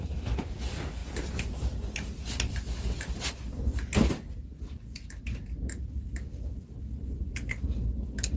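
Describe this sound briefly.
Scattered knocks, clicks and rustles of objects being handled.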